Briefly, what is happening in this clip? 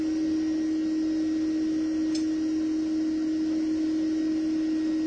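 Bee vacuum running steadily, its motor giving a constant hum with a rushing hiss of air.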